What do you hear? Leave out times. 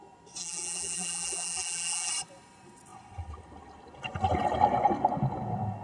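Scuba diver breathing through a regulator underwater.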